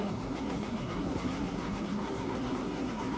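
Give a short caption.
Lola race car's engine idling steadily.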